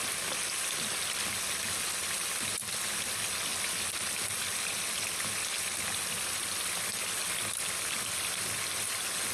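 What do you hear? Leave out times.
Tuna lumpia deep frying in hot oil: a steady sizzle with scattered sharp crackles and pops.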